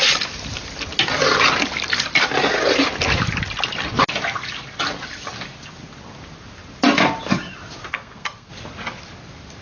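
Water poured from above into a steel pot of chicken curry, splashing loudly for about a second and then thinning out over the next few seconds. Later a short metallic clank, as the pot's metal lid goes on.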